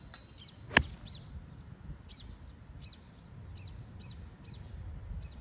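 A 7-iron strikes a golf ball off the tee about a second in, a single sharp click from a poorly struck shot that the golfer calls a horrible strike. Birds then chirp repeatedly over a steady low rumble of outdoor air.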